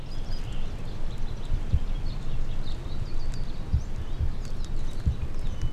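Outdoor ambience of small birds chirping and twittering over a steady background hiss, with a few low thumps.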